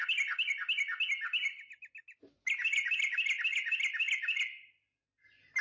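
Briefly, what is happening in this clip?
Yellow-vented bulbuls (trucukan) singing long, rapid, bubbling chattering phrases in several loud stretches, each ending in an abrupt cut to silence.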